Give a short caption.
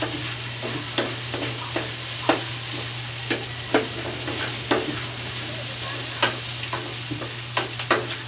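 Garlic, ginger and onion sizzling in rendered chicken-skin fat in a metal wok, stirred with a wooden spatula that knocks and scrapes against the pan many times, irregularly. A steady low hum runs underneath.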